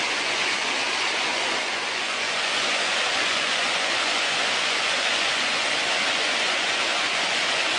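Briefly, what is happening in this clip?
The Krimml Waterfalls, the glacier-fed Krimmler Ache, falling in a steady, loud rush of white water and spray, dipping briefly in level a few times.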